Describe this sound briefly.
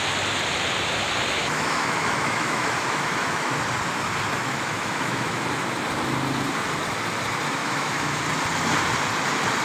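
Wet concrete pouring steadily down a long chute from a concrete mixer truck, a continuous gravelly rush, with the truck's engine running underneath.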